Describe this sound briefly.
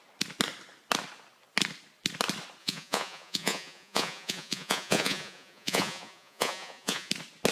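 Fireworks going off in rapid succession.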